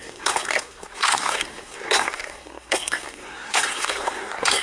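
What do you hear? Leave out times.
A rustle of clothing or tent fabric.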